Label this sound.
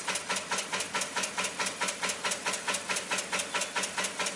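spot welding machine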